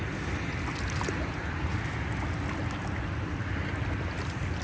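Feet in flip-flops wading slowly through shallow water, a steady sloshing with low wind noise on the microphone. There is a slightly louder swish near the end.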